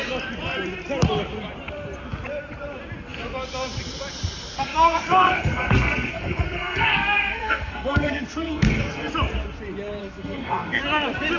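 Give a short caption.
Five-a-side football on artificial turf.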